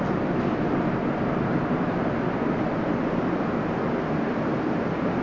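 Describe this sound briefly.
Steady, even rumble of subway station background noise, with no distinct events.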